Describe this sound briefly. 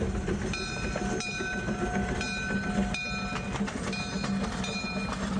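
Steam locomotive whistle gives a short blast.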